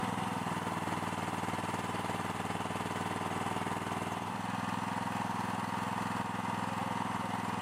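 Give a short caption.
Small petrol engine of a hydraulic power pack running steadily at constant speed, driving the CPT pusher's hydraulics as the cone rods are retracted.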